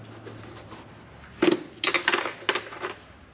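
Hard plastic knocks and clacks as a car's intake air box is handled and lifted out of the engine bay: a burst of five or six sharp knocks in the second half.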